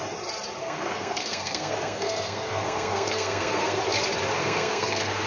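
Mini concrete mixer running: the 2 HP single-phase electric motor hums as the drum turns, and wet concrete mix sloshes and churns inside, with a swish roughly once a second as it tumbles.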